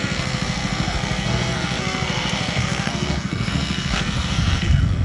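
Small engine running steadily at a constant speed with a buzzing drone, swelling briefly near the end.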